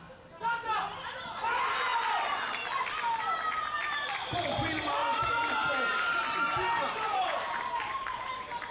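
Several high voices shouting and cheering at once, starting about half a second in and keeping up to the end, as players and onlookers yell during a flag football play.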